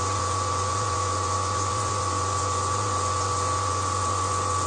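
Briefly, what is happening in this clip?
Steady hum of an aquarium air pump driving sponge filters: a low, even buzz with a few steady higher tones over it.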